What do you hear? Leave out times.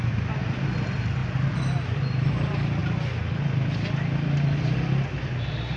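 Steady street noise: a vehicle engine running with a constant low hum, mixed with people's voices in the background.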